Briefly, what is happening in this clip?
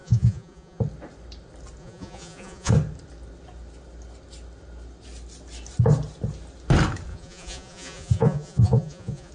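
Irregular soft knocks and wet thuds as gloved hands shake seasoning over a whole red snapper and rub it into the fish on a wooden cutting board.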